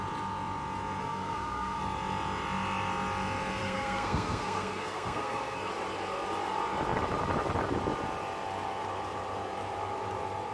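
Outdoor air-conditioner units beside a tent running with a steady hum, with a brief louder patch of noise about seven seconds in.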